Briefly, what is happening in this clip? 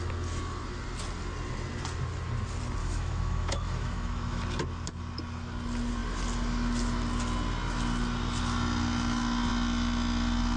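Air-conditioner condenser starting and running.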